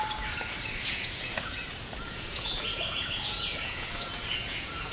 Reserva Nacional Tambopata, Peru - Rainforest atmospere
Rainforest atmosphere recorded in Tambopata National Reserve, Perú.